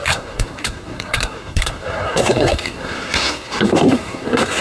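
Knife blade scraping green corrosion off a battery cable end, with sharp clicks and taps of metal, then several short scrapes in the second half.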